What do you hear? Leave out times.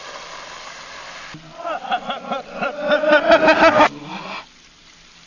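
Steady hiss of hot oil sizzling in a deep pot as a whole chicken is fried, played in reverse.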